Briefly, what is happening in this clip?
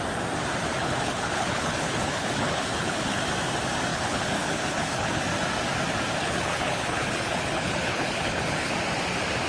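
Mountain creek cascading over granite rocks.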